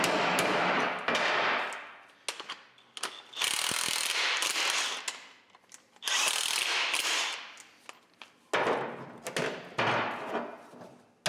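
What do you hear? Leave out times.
Cordless impact wrench hammering the bolt of an exhaust pipe expander in several long bursts of rapid rattling, with blows from a ball-peen hammer on the expander. The sound is a steel exhaust pipe end being stretched open to fit over the mating pipe.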